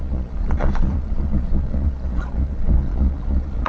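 Low rumble of wind on the microphone, with a few short knocks and clicks on a fibreglass boat deck about a second in and again near the end.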